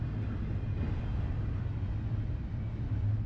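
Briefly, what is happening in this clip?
Double-stack intermodal well cars of a freight train rolling past close by. The steel wheels on the rails make a steady rumble that holds at an even level.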